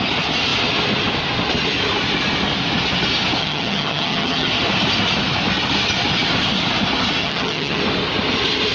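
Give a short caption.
Pakistan Railways passenger train passing close by, its coach wheels clattering over the rails.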